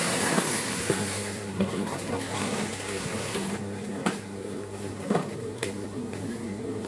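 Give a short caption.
Industrial sewing machine: the motor hums steadily, broken by short runs of fast stitching as fabric is fed through.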